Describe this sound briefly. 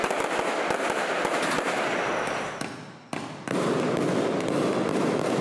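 A 216-shot fan-fire consumer fireworks compound cake (the Signature Show) firing volley after volley of shots in rapid succession, with a crackling barrage.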